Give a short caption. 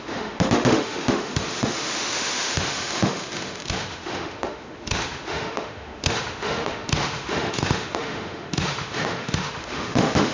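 Aerial fireworks display: a rapid, irregular run of bangs as shells burst overhead.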